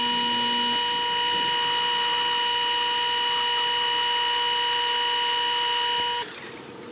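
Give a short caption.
Small metal lathe running with a steady high whine as it turns down an 8-40 steel screw stud into a new revolver trigger stud.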